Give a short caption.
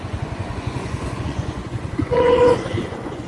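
Motorbike engine and road noise, steady, while riding through town traffic.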